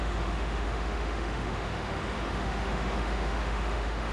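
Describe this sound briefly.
Loud, steady machinery din of a cargo ship's engine room, with a heavy low rumble under a dense hiss, from the running generators and other engine-room machinery.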